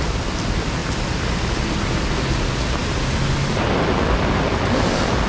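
Heavy downpour: a steady hiss of rain falling.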